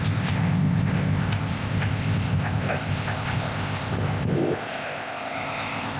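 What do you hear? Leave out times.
Hitachi EX200 hydraulic excavator's diesel engine running steadily under working load as it digs and swings.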